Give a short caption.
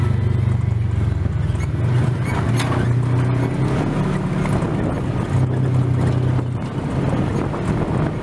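Side-by-side off-road vehicle's engine running steadily as it drives along a rough dirt trail, heard from inside the vehicle, its low note shifting slightly with the throttle.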